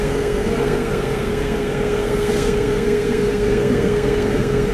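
Steady hum of a small fan or blower motor: one constant tone over a soft even hiss.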